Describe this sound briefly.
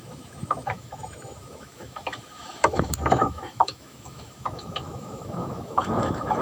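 Irregular small clicks and knocks of hands working fishing line and gear in a small wooden boat.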